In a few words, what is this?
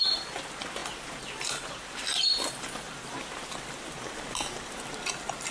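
rooster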